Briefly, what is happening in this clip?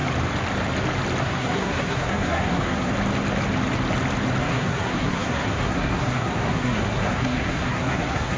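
River water running steadily, with a low steady hum underneath.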